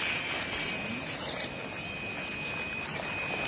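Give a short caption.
WPL C24 RC crawler truck creeping over a concrete slab: faint scratching and rustling of its tyres over grit and dry debris.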